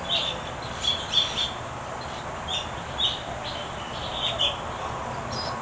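Barn swallows chirping faintly: a string of short, high chirps at an irregular pace.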